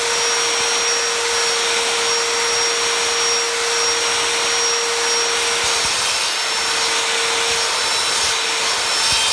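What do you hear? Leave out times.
Sliding mitre saw running steadily with a constant whine, its blade taking shallow passes through Tasmanian Oak hardwood to cut a rebate.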